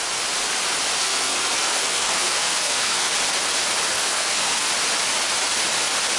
Medium-sized waterfall in Northern Spain (Burgos)
This is a 10-meter-high waterfall formed by the small river Molinar in Tobera, a beautiful tiny village in the mountains of Burgos (Spain). Quite a refreshing sight.
Recorded with Sony PCM-D50.
cascade, field-recording, water, waterfall